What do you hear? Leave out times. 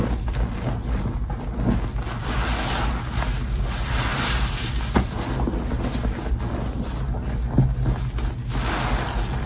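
Soaked sponges squeezed and kneaded by hand in thick soap foam.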